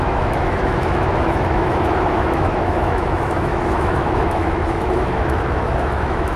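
Steady distant rumble of outdoor noise, with a faint hum that swells and fades about one to four seconds in.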